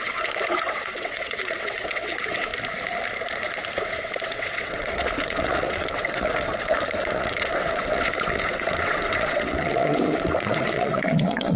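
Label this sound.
water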